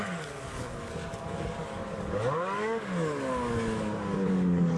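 Snowmobile engine revving as it rides up close, its pitch rising and falling with the throttle, then falling away near the end as it slows down.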